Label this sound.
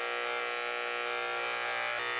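paint sprayer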